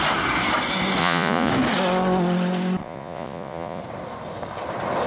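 Rally car engine revving hard, its note climbing and stepping up, then cut off abruptly about halfway through. Gravel and tyre noise follow and grow louder near the end.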